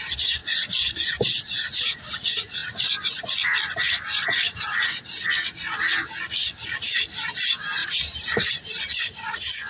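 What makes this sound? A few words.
file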